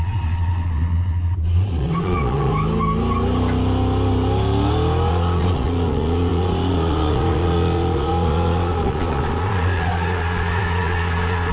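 SN95 Ford Mustang drift car's engine, heard from inside the stripped cabin: a steady low running note, then from about one and a half seconds in it revs up, its pitch climbing over several seconds and holding high near the end, with a hiss of tyre noise under it.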